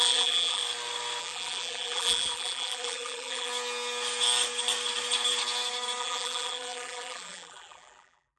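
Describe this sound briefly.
Corded oscillating multi-tool running at a steady pitch, its blade grinding into the plastic housing of a Wildgame trail camera to widen a cable slot, the grinding louder at moments.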